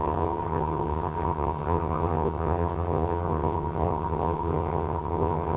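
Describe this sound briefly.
Muffled, gurgling water noise of a swimmer swimming freestyle in a pool, with an even hum underneath.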